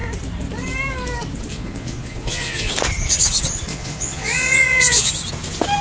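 A cat meowing three times, each call rising and falling in pitch, the third louder and longer than the first two. A single sharp click comes about halfway through.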